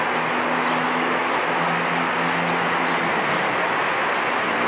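Steady outdoor background noise with a faint low hum, like distant city traffic, unchanging throughout.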